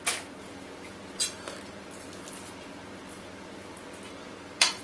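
A metal spoon clinking against a stainless steel mixing bowl while scooping pork momo filling: three short, sharp clinks with a few fainter ticks, the loudest near the end.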